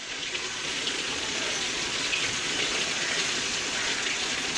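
Water gushing from the discharge pipe of a newly drilled water borehole, splashing steadily into a steel bowl and onto wet mud.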